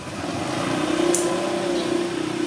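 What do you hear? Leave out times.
Motor vehicle engines passing.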